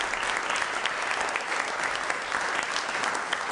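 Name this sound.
applause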